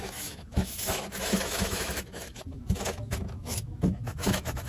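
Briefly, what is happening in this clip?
Paintbrush scrubbing thinned filler into carved polystyrene brickwork: a faint, irregular scratching and rubbing of bristles.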